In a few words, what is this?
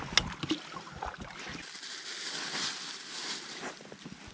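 handling noise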